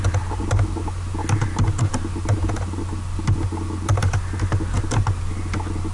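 Computer keyboard keys clicking in irregular runs of typing and correcting text, over a steady low hum.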